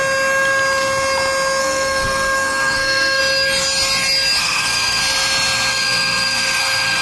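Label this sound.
vacuum cleaner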